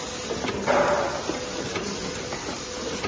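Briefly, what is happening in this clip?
Automatic three-dimensional transparent-film overwrapping machine running steadily for boxes.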